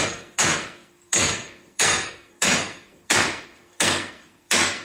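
Hammer blows on the nut threaded onto the end of a rust-seized CV axle: about eight sharp metallic strikes a little over half a second apart, each ringing briefly. The blows are driving the seized axle out of the wheel hub.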